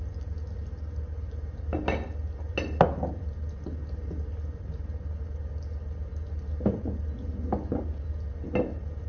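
Green onions sizzling in hot oil in a wok-shaped nonstick pan, with a few sharp knocks and scrapes of a spatula against the pan. The loudest knock comes about two and a half seconds in.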